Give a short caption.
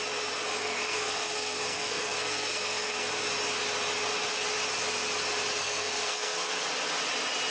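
Table saw with a freshly sharpened blade ripping along a thick hornbeam board: a steady running and cutting noise.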